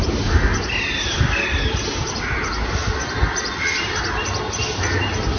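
Outdoor ambience with scattered short bird chirps over a steady low background rumble.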